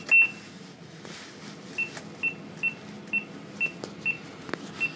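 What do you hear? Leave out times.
Lift car-panel push buttons beeping.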